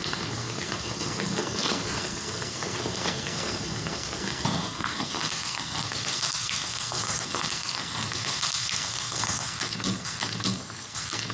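Hot oil sizzling and bubbling as rice vadai deep-fry in a pot, with scattered crackles and pops that grow busier about halfway through.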